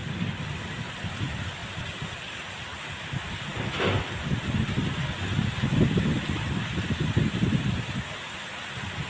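Steady rain pouring down, with low rumbling that swells and fades and a brief sharp crackle about four seconds in.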